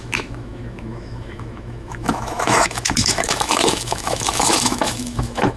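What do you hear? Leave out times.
Plastic wrap being cut and torn off a sealed box of trading cards and the box opened: a couple of short scratchy rips early.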